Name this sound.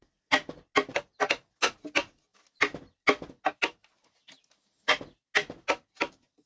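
wood striking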